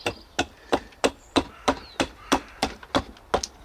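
Small hatchet axe chopping into a block of damp lime wood, about a dozen short, sharp strikes at a steady rate of roughly three a second, roughing out the shape for a whittled bird.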